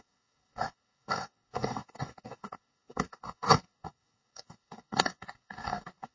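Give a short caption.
A plastic food container being handled: irregular scrapes, taps and knocks against the plastic.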